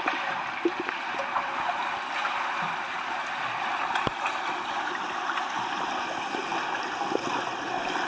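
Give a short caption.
Pool water heard from underwater: a steady gurgling rush of water and air bubbles churned by front-crawl swimmers' arm strokes and kicks.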